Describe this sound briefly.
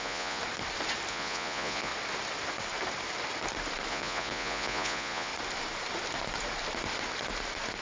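Steady rain falling quietly, with many single drops tapping sharply through the hiss.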